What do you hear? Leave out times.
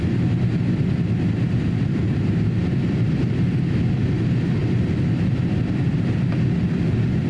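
Steady cabin noise inside a Boeing 787-8 climbing out after takeoff: the low rumble of its GEnx engines mixed with the rush of air past the fuselage.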